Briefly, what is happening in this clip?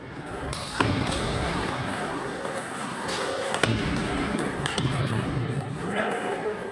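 Table tennis ball clicking back and forth off the paddles and the table in quick rallies, with people talking in the background.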